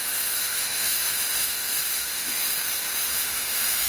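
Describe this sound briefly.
Pressurised refrigerant gas hissing steadily out of an opened air-conditioner line as the system is vented before the compressor is removed. A few dull knocks are heard.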